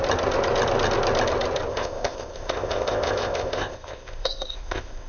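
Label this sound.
sewing machine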